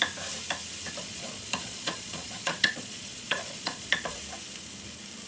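Onion, tomato and ginger-garlic paste sautéing in oil in a frying pan, with a steady sizzle. A wooden spatula stirs through it, giving irregular clicks and taps against the pan.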